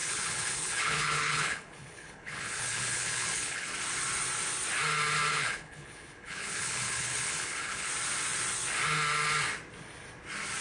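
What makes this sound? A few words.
electric motor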